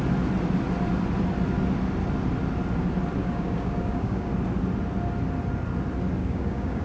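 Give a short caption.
Car ferry under way: a steady low rumble and hum of the ship's engines and machinery, with a faint steady tone above it.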